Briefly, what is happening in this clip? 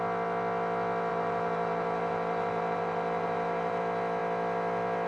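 Tormach PCNC 770 CNC mill running at a constant speed while milling PTFE plastic: a steady whining hum made of many evenly spaced tones, unchanging in pitch and level.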